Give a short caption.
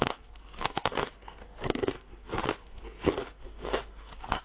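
Ice being bitten and chewed: a steady run of sharp, close crunches from a matcha-powder-coated ice bar breaking between the teeth.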